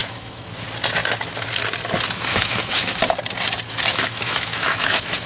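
Plastic crinkling and crackling, a dense run of sharp crackles from about half a second in until near the end, as a broken VHS tape is handled and put into a plastic trash bag.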